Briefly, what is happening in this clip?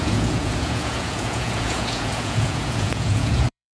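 Heavy rain pouring steadily onto corrugated metal roofs and a waterlogged courtyard, with a low rumble beneath the hiss.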